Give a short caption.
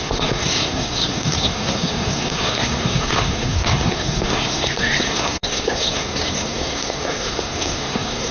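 Hands massaging a thick red chilli pickle marinade into a whole raw fish: faint wet squelching and smacking of paste on skin and flesh.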